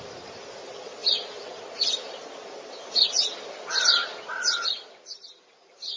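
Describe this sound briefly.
Small birds chirping.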